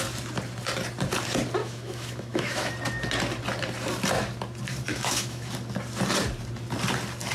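Scissors cutting packing tape on a cardboard shipping box and the box being handled and its flaps pulled open: a run of scrapes, rustles and taps, with one loud knock about four seconds in. A low steady hum underneath.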